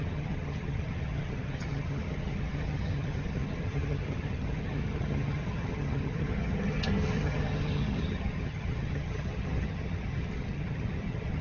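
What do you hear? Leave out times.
Steady low engine rumble of a truck idling, heard from inside the cab.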